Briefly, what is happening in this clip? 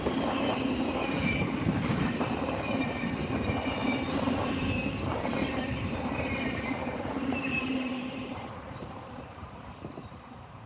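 Double-stack container freight train rolling past at close range: steady heavy rolling of steel wheels on rail with a high, wavering squeal from the wheels.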